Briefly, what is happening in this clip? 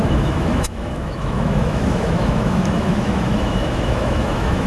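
Rear-engined McDonnell Douglas airliner climbing away after takeoff, its jet engines loud with whining tones that slowly fall in pitch as it recedes.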